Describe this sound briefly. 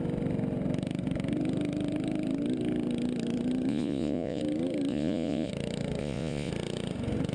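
Mini bike engine running hard during a race, heard from the rider's helmet camera, its pitch climbing and dropping again and again as the throttle is opened and closed through corners and straights.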